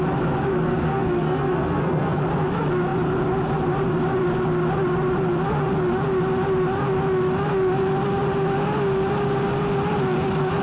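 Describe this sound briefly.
Unlimited hydroplane's Lycoming T55 turbine engine running under way, heard onboard with dense wind and water rush: a loud, steady tone that wavers slightly in pitch.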